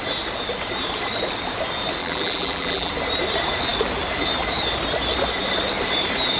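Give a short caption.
Steady outdoor animal chorus: a continuous high, wavering trill with a fainter lower steady tone, over an even hiss.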